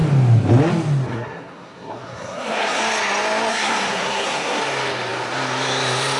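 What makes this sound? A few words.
race car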